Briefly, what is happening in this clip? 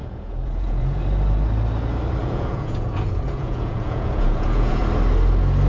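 Heavy truck's diesel engine running, heard from inside the cab as the truck drives.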